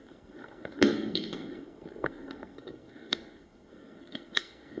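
Sharp knocks and clicks inside a bare concrete building. One loud bang about a second in trails off in a short echo, and lighter clicks and taps follow roughly once a second.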